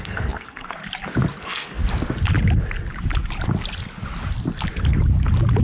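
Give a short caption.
A small rowboat moving on the water, with irregular splashes and knocks from the oars and hull, and wind rumbling on the microphone in gusts.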